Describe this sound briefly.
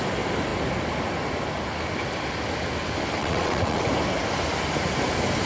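Small waves breaking and washing up a sandy beach.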